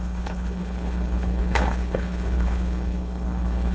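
Steady electrical mains hum, with a few faint short ticks and soft handling noises over it.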